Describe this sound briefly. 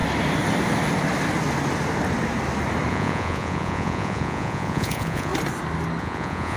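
Road traffic.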